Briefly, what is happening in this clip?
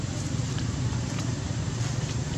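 Steady low outdoor rumble.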